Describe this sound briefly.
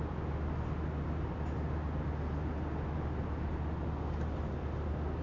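Steady low cabin drone of a moving vehicle, even throughout, with no distinct events.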